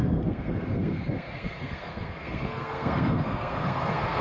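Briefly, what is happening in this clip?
Two rally cars passing one after the other at full throttle on a special stage. The engines rev up through the gears.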